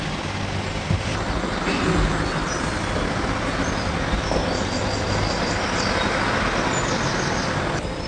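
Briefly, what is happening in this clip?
Steady rumble of road traffic.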